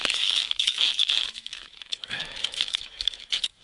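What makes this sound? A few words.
footsteps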